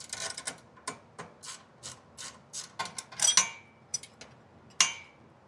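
Metal clicks and clinks of a combination wrench working on a steering column, a quick run of small ticks with a louder burst of clatter about three seconds in and one sharp knock near the end.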